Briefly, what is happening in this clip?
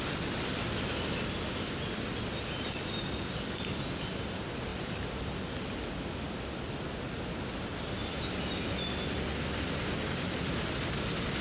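Steady woodland background noise with faint scattered bird chirps.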